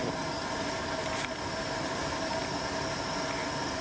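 Steady hum and hiss of running machinery, with a faint click about one and a half seconds in.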